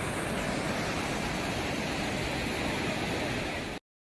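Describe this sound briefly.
Steady rush of a waterfall, water cascading over broad rock ledges.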